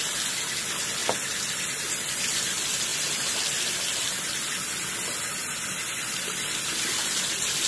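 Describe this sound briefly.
Water running steadily from a bathroom tap into a sink.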